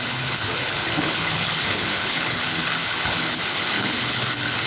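Sliced onions and chopped tomato frying in hot oil in a kadai, a steady sizzle as a spatula stirs through them, with a couple of light knocks.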